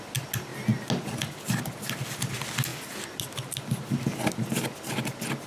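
Small screwdriver turning the screws out of a metal safe-lock cover: faint, irregular clicks and light scrapes of metal on metal.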